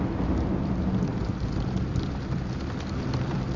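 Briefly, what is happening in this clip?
Heavy rain falling on a car's windshield and roof, heard from inside the car as a loud, steady wash with many sharp individual drop hits and a steady low hum underneath.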